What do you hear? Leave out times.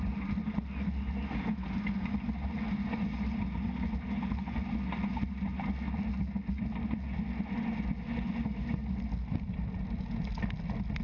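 Rigid inflatable speedboat running at high speed: a loud, steady engine drone mixed with the rush of wind and water.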